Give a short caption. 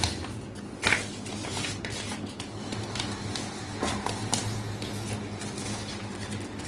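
A sheet of paper rustling and scraping as it is bent and curled into a tube by hand, in irregular soft strokes with a couple of louder crinkles, over a faint steady low hum.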